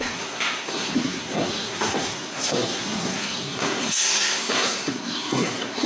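Wooden Jenga blocks knocking as they are handled and stacked into a tower on a glass tabletop: a series of irregular sharp clacks.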